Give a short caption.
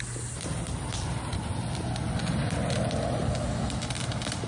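Small ground fountain firework spraying sparks with a hiss and many sharp crackles.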